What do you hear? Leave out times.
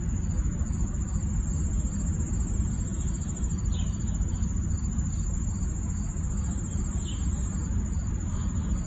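Steady high-pitched insect drone, crickets, over a low rumble.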